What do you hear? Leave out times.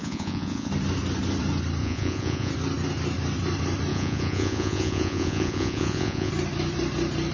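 Turbocharged Daihatsu twin-cam engine running at a steady idle.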